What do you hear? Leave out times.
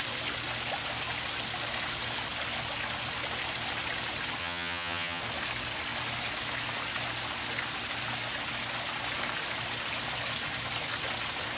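Steady running, trickling water from the swimming pool, even and unbroken, with a low steady hum underneath.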